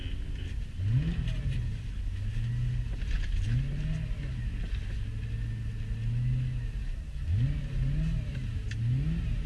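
Straight-piped C4 Corvette V8 heard from inside the cabin, revving up in a series of short sharp rises with steadier running between them, several in quick succession near the end.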